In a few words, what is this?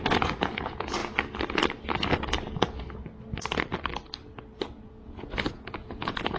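plastic packaging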